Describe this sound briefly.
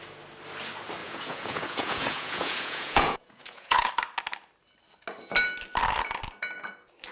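Broken crockery shards clinking together as they are picked up off the floor.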